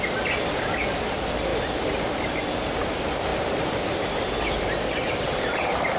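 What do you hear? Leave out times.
Tall grass rustling against the camera as its wearer shifts position, over a steady outdoor background.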